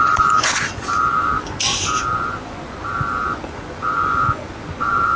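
Reversing alarm of a Caterpillar 120 motor grader beeping steadily about once a second as the grader backs up. A short hiss comes about one and a half seconds in.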